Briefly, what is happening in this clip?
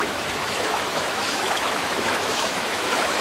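River water running steadily, with a few faint ticks.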